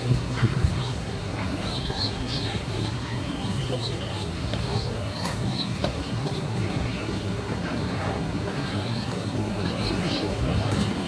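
Pigeon squabs giving short, thin, high-pitched peeps in scattered clusters, typical of nestlings begging. A steady low hum runs underneath.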